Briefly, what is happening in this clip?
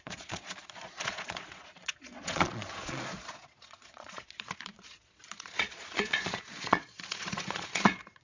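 Plastic packaging crinkling and rustling as it is pulled open and handled, with irregular sharp crackles.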